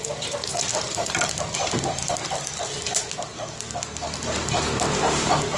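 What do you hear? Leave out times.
Wood fire crackling in the firebox of a brick wood-burning stove, with sharp irregular ticks and pops as a hand pokes and shifts the burning sticks.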